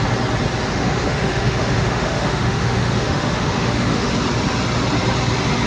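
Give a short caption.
Steady low drone of a boat's engine running under way, mixed with an even rush of wind and water.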